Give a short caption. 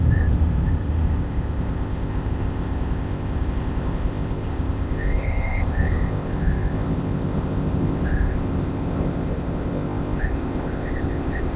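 Steady low road and engine rumble of a car driving, heard from inside the cabin, with a few faint short high chirps now and then.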